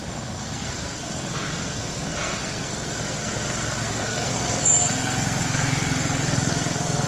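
A motor vehicle's engine running steadily with a low pulsing rumble, growing louder from about three and a half seconds in as if it is drawing nearer. A brief, sharp, high-pitched chirp stands out about four and a half seconds in.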